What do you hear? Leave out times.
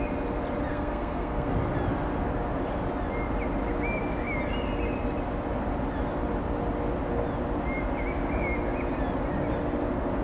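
Steady low machinery hum from a large cruise ship, a rumble with several held tones, with short, faint bird chirps scattered through it.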